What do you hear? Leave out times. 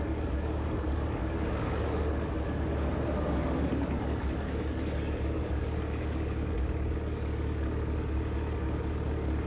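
Motorcycle engine running steadily at an even, unchanging pitch.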